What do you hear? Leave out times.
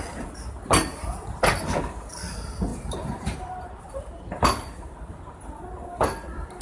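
Train 18 electric trainset rolling slowly past, its wheels giving several sharp metallic clanks over the track at uneven spacing, over a low steady running noise.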